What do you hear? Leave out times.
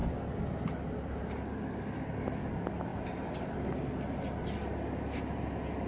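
Steady low diesel drone of a river tugboat engine towing a barge, under a constant high insect whine.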